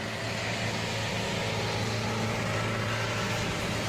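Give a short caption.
Road traffic on a rain-soaked street: vehicles passing with tyre hiss on the wet road, over a steady hiss of heavy rain and a low steady hum.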